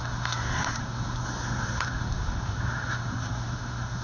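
Three sharp clicks in the first two seconds, handling noise on a handheld camcorder picked up by its built-in microphone, over a faint steady low hum.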